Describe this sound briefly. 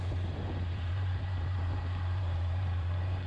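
Longtail boat engine opening up as the boat gets under way.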